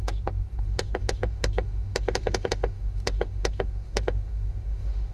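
About twenty short clicks in quick runs as the HARDI Controller 5500's arrow-up key is pressed again and again, stepping the register value up to 99. A steady low rumble runs underneath.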